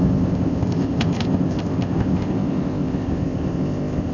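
Airbus A319 cabin noise in the climb after takeoff: a steady low engine drone with rushing airflow, heard from inside the passenger cabin, and a few faint ticks a little over a second in.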